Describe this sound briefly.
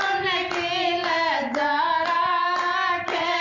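A group of women singing a Hindi devotional bhajan together without instruments, keeping time with steady rhythmic hand claps.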